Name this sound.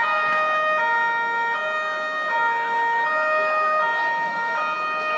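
siren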